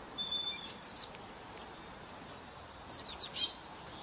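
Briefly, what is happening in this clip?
Small songbird calling.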